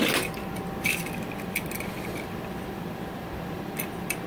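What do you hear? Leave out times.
Plastic toys being handled and set down.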